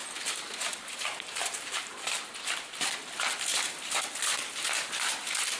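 Ridden horse's hooves striking wet sand arena footing: a steady run of soft hoofbeats, several a second.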